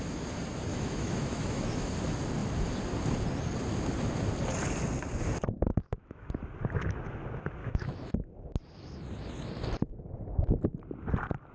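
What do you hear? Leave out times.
Whitewater rapids rushing and splashing around a kayak, heard from a camera at water level.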